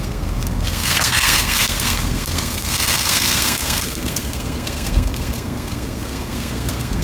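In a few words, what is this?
ambient noise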